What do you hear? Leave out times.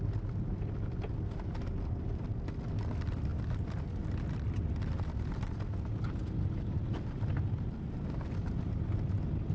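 Cabin sound of a Volkswagen 1.9-litre turbodiesel car driving on a gravel road: a steady engine drone with tyre and gravel rumble, and scattered small clicks of stones against the car.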